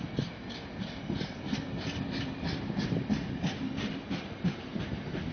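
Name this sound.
freight train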